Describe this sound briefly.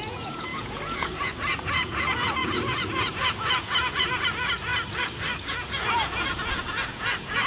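Seagulls calling.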